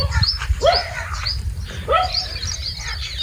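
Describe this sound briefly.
Many birds chirping and calling.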